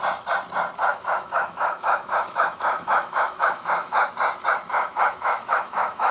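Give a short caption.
Steam locomotive sound from an H0n3 Colorado & Southern Mogul model.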